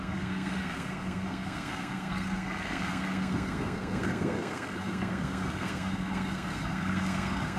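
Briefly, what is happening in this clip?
HBXG crawler bulldozer's diesel engine running as the dozer pushes a pile of dirt with its blade.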